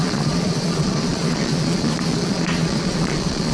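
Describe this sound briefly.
Outdoor woodland ambience heard while walking on a paved path: a steady low rumble of wind on the microphone and footsteps, a steady high hiss, and scattered faint short chirps.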